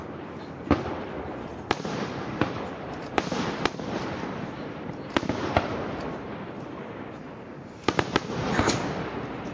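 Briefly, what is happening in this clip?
Aerial fireworks display: shells bursting in quick succession, with sharp bangs over a dense, continuous crackle and rumble.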